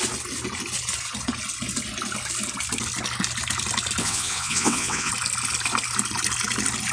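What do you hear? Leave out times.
Water from a hose pouring steadily into a plastic tub of muddy water.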